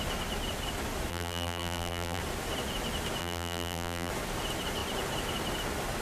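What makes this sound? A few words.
outdoor ambience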